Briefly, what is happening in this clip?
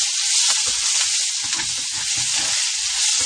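Chopped onions and brown mustard seeds sizzling in hot oil in a nonstick frying pan, with the repeated scrape of a plastic spatula stirring them.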